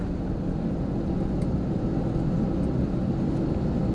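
Airbus A320's jet engines running at low taxi power, heard inside the cabin as a steady low rumble with a faint hum.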